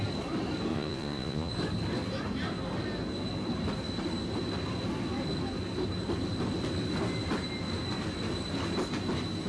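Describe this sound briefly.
Disneyland Railroad train rolling along the track, heard from an open passenger car: a steady loud rumble of wheels on rail with scattered clicks at the rail joints.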